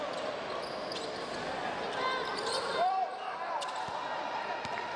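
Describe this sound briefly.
A basketball dribbled on a hardwood court in a large indoor hall, with voices calling out throughout and short sharp knocks scattered through.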